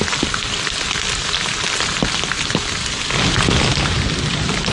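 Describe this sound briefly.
Rain falling on a shallow puddle and wet leaf litter.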